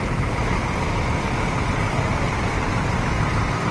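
Mercedes-Benz coach's diesel engine running steadily at low revs as the bus creeps forward close by.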